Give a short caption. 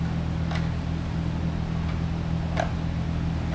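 Handling noise as wiring is threaded through the Power Pole blade and the plastic anchor light housing is fitted: soft rustling early on.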